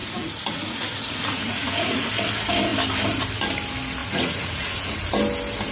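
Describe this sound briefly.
Ground spice paste of shallot, garlic and chilli sizzling in oil in a wok, with a metal spatula scraping and knocking against the pan as it is stirred.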